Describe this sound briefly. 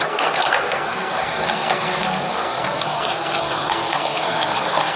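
OO gauge model trains, among them a Hornby Class 110 three-car DMU, running on the layout: a steady hum of motors and wheels on the rails, with many small clicks from the wheels. The sound grows louder as a train comes close.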